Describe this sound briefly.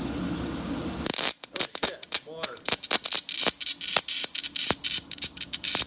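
Portable EDM tap remover's brass tube electrode sparking into a tap as it starts burning a hole.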